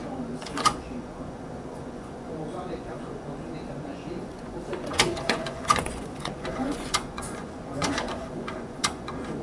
Paying Anders, in Norway, in aim to buy a binaural microphone ;-) In first, you can hear my bank extracts. People are entering and doing the same near me. After, you can here me doing the payment. This sound is very common here in Belgium because banks are clearly unfriendly and we have to do everything by ourselves.
Court-St.-Étienne, Belgium, 9 October 2015